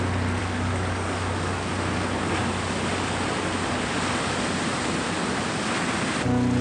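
Sea waves breaking and washing over shoreline rocks, a steady rush of surf. A steady droning tone runs under it for about the first second and starts again near the end.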